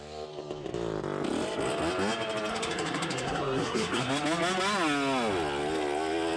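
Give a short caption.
Off-road motorcycle engine under riding load, its pitch climbing and falling over and over as the throttle is opened and closed.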